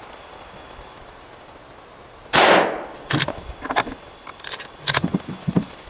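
A single shot from a Savage 12 LRP bolt-action rifle in .260 Remington about two seconds in, with a sharp crack and a fading echo. It is followed by a string of short metallic clicks and clacks as the bolt is worked to eject the case and chamber the next round.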